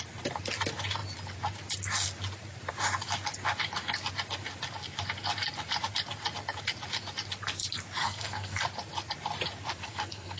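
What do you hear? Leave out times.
Close-miked mouth sounds of someone eating chewy tteokbokki rice cakes.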